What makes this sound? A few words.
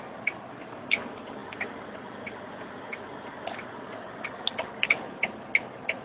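clicking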